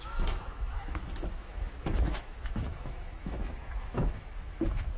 workum, het zool: marina, berth h - the city, the country & me: marina berth
short soundwalk over marina berth
the city, the country & me: august 2, 2012
Workum, The Netherlands